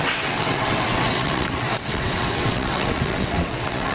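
Steady rushing noise with a low hum from a steam tank locomotive simmering while it stands, with a sharp click about two seconds in.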